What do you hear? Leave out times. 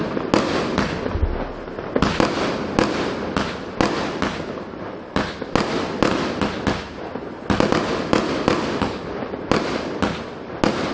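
Pangu Fireworks 'Mad Max' cake, 144 shots of 25 mm tubes, firing in a rapid continuous volley.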